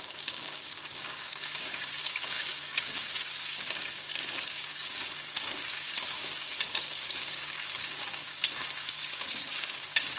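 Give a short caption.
Shrimp with lemongrass and ginger sizzling in oil in a pan, a steady hiss, with frequent clicks of chopsticks against the pan as the food is stirred.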